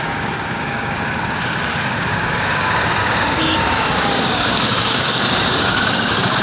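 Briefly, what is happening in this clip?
Road traffic passing close by.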